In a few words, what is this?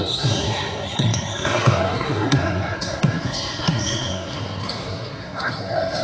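basketball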